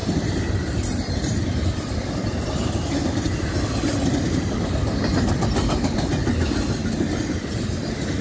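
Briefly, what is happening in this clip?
Double-stack intermodal well cars of a freight train rolling past close by: a steady rumble of steel wheels on the rails with a light clatter and occasional sharp ticks.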